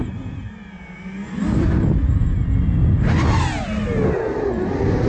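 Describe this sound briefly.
Motors and propellers of an iFlight Nazgul Evoque 5-inch FPV freestyle quadcopter whining as it flies, the pitch rising and falling with the throttle.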